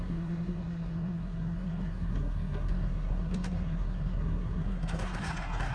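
Nissan pickup's engine idling steadily. About four and a half seconds in, a loud rough rushing noise starts suddenly and carries on over it.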